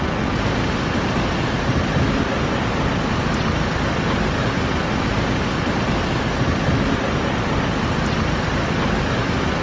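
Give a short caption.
Steady city street traffic noise: an even rumble of vehicle engines and road noise, with no single event standing out.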